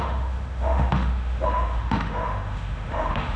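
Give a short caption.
Beach tennis paddles striking the ball back and forth in a rally.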